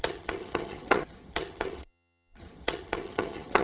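Chalk on a blackboard writing figures: a quick run of sharp taps, about four a second, with faint scratching. The sound drops out to dead silence for half a second about two seconds in.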